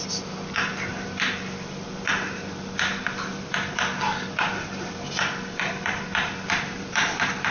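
Chalk writing on a blackboard: a string of sharp taps and short scratches, a few at first and then coming faster, several a second, in the second half.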